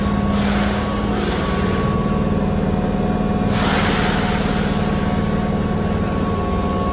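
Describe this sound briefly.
Keihan 8000-series electric train standing at an underground platform, its equipment giving a steady hum.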